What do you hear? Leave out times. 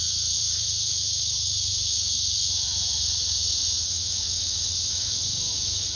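Cicadas singing: a steady, high, hissing buzz, with a low steady hum underneath.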